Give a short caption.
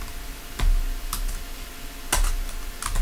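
Typing on a computer keyboard.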